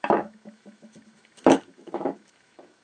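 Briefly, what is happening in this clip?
Steel gears and shaft of a Polish PWWE10 two-speed hand drill being taken apart by hand: scattered metallic clinks and knocks as the shaft is pulled out and the gears are lifted off and set down on a concrete floor, one knock ringing briefly. A faint steady high hum runs underneath.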